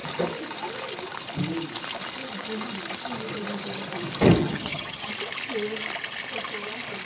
Soundscapes > Nature
7 févr., 10.29 ruissellement égout
rain, weather